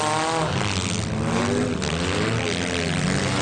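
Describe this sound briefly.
Several demolition derby cars' engines revving hard together, their pitch rising and falling continually as the drivers race and spin around the arena.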